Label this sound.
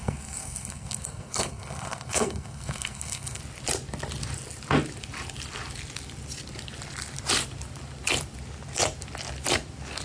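slime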